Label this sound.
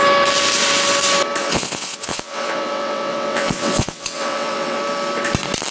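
power tool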